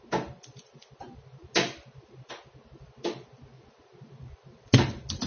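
Plastic twisty puzzles being handled and set down on a desk mat: a handful of separate clicks and knocks, the loudest about one and a half and four and a half seconds in.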